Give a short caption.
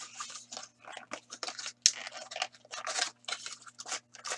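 Trading-card packs being opened by hand.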